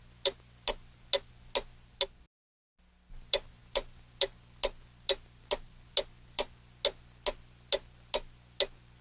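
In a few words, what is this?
clock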